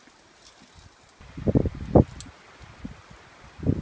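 Wind buffeting the microphone in a brief cluster of low rumbling gusts about one and a half to two seconds in, otherwise faint.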